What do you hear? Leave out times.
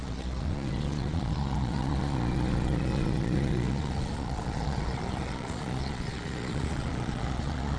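Road traffic.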